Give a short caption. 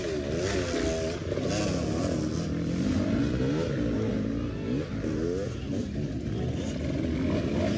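Motocross dirt bike engines revving on a dirt track, their pitch rising and falling over and over as the bikes throttle up and ease off.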